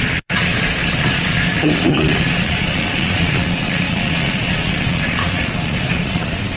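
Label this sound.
hiss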